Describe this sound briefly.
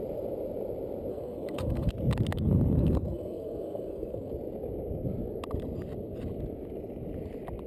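Longboard wheels rolling fast over asphalt, a loud steady rumble.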